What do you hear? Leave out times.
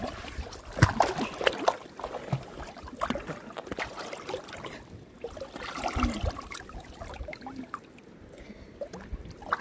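River water splashing and sloshing as people wade and swim through it, with irregular small splashes from arms and bodies moving in the water.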